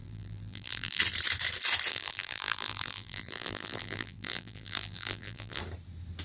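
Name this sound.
card pack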